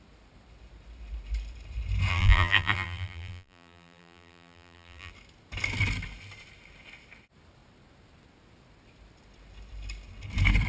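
Mountain bike riding past close by on a dirt trail: tyres rolling over packed dirt and dry leaves with a low rumble, in three short passes, each cut off suddenly.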